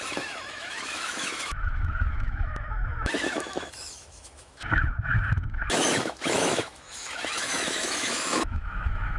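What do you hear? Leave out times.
Traxxas Summit RC truck's electric drive whining high as it crawls over creek rocks, the pitch wavering with the throttle.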